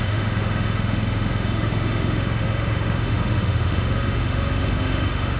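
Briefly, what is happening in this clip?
Tuk tuk (three-wheeled auto rickshaw) engine running steadily while driving.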